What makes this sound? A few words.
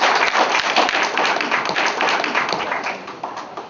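applause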